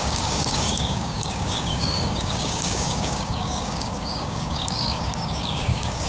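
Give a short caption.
Open-field ambience: scattered short bird chirps over a low rumble of wind on the microphone, with a few sharp clicks and rustles from the dry grass.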